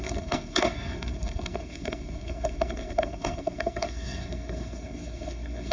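Handling noise: a scattered series of light clicks and taps, the strongest about a second in, over a low steady hum.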